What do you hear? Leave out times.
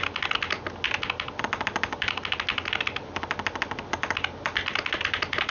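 Fast continuous typing on a ZUOYA GMK67 mechanical keyboard with Zion Studios Peri Candy linear switches, modded stabilizers and custom keycaps.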